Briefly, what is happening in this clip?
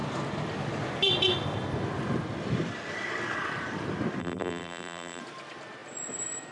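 Outdoor street ambience: traffic running with short horn toots and a murmur of voices.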